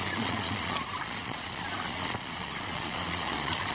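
Steady low hum and hiss of a worn old film soundtrack, with a couple of faint clicks near the middle.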